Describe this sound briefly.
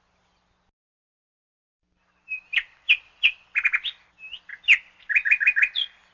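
Songbird singing a phrase of sharp chirps and short whistles that ends in a quick run of four or five notes.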